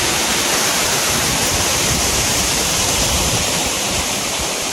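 Water cascading over a concrete spillway: a steady rushing hiss, easing slightly near the end.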